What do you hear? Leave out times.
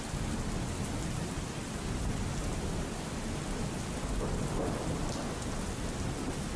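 Steady rain with thunder.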